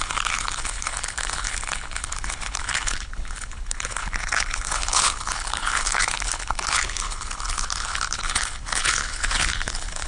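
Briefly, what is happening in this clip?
Close-miked crisp crackling and crinkling from shampoo liquid and foam being worked with a soft brush in a glass bowl.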